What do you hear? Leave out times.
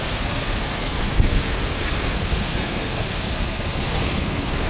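Steady rush of ocean surf breaking on a sandy beach, mixed with wind buffeting the microphone.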